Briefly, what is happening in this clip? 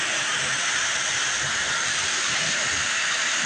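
Toy electric trains running on tinplate track: a steady hiss of wheels and motors rolling over the metal rails.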